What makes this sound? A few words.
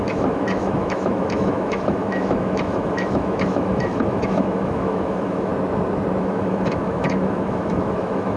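ratchet wrench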